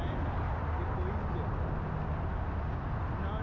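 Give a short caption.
A motorbike riding steadily along a road, heard from a camera mounted on the bike: continuous engine and wind rumble with road traffic around it.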